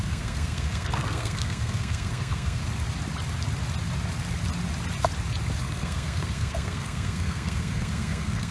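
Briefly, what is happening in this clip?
Steady noise of running water over a constant low rumble.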